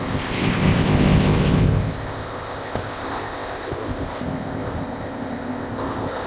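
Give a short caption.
Whitewater rapids rushing around a kayak as it runs a rapid.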